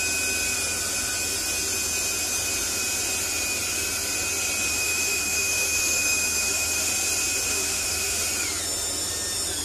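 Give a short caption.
Small geared servo motor of an RC model forklift whining as its lift mast lowers a loaded pallet.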